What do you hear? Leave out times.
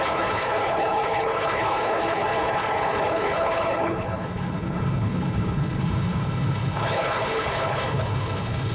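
Diesel locomotive horn blowing for a grade crossing.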